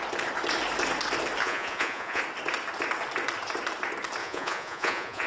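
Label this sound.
audience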